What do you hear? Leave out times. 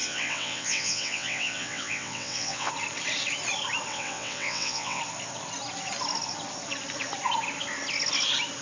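Outdoor insect and bird ambience: a steady high-pitched insect drone.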